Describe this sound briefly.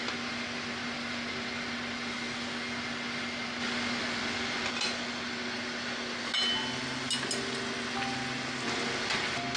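Cooking at a gas stove.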